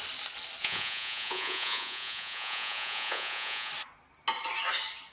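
Hot oil sizzling in a stainless steel frying pan as curry leaves go into a tempering of mustard seeds and urad dal, then grated beetroot frying while a spatula stirs it. The sizzle breaks off briefly about four seconds in.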